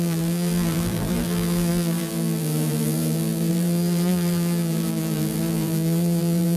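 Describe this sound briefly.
Brushless motors and 10x4.5 APC propellers of a Reptile 550 quadcopter, heard close up from the frame, making a steady buzzing hum with a slight waver in pitch as the quad hovers and climbs.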